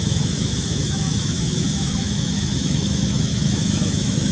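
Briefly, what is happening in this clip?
Steady outdoor insect drone, a continuous high-pitched hiss, with a low rumble underneath.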